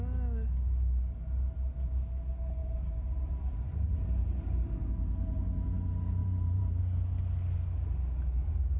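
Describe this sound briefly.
Loud steady low rumble of a vehicle.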